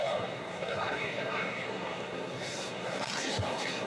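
Fight-arena ambience with faint shouting voices from the crowd or corners. About three seconds in comes a single sharp smack, a kick landing on a leg, followed by a short low thud.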